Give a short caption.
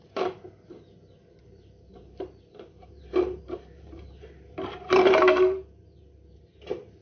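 A spatula knocking and scraping against a clay pot while stirring garlic in hot oil: scattered clicks and short scrapes.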